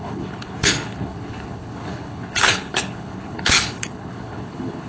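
Sharp metallic clicks and snaps from a WE Glock 18C Gen 3 airsoft pistol's slide and mechanism being worked by hand: one snap about a second in, then a quick run of four or five more near the middle.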